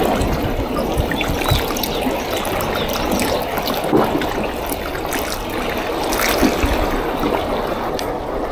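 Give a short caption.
Seawater lapping and trickling among concrete tetrapods and rocks at the water's edge.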